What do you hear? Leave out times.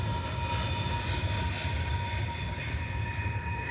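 Freight train's covered hoppers and tank cars rolling past with a steady low rumble of steel wheels on rail. Over it runs a steady squeal from the wheels.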